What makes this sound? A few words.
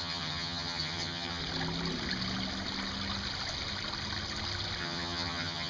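stream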